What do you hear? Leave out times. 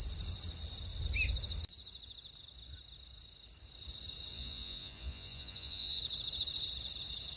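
A chorus of night insects trilling steadily, several continuous high-pitched trills layered at different pitches, some of them pulsing rapidly.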